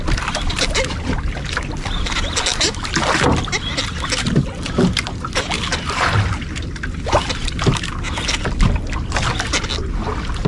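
Water slapping against the hull of a small boat at sea, with irregular knocks and thuds on the hull and a low wind rumble. The loudest knock comes near the end.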